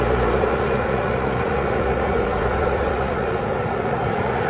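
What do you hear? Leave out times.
Articulated dump truck's diesel engine running with a steady drone while the hydraulic hoist raises the loaded bed and red soil slides out of it.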